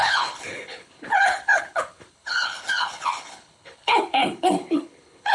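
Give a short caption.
A puppy barking.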